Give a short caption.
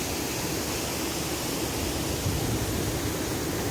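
Artificial waterfall: water pouring down tall stone walls into a shallow pool, a steady rushing splash.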